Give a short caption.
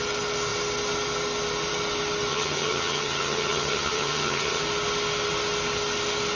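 Laser engraving machine running steadily while it engraves a 3D relief into a metal plate: an even, airy whir with a constant mid-pitched hum.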